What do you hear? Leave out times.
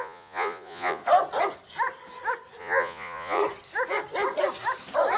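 Several dogs, Rottweilers and a German shepherd, barking excitedly in a rapid, overlapping chorus that keeps on without a break.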